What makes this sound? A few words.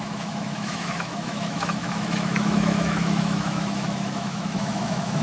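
engine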